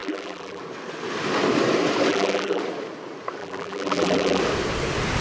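Sea surf washing in on the shore: a soft rush of breaking waves that swells, falls away, and builds again about three and a half seconds in.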